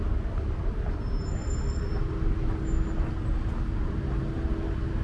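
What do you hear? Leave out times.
City road traffic: cars running and passing on the street ahead, a steady low rumble with a constant hum.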